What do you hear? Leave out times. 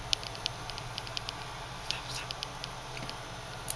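Mother cat licking her newborn kitten: irregular soft wet clicks and smacks from her tongue, over a steady low hum in the room.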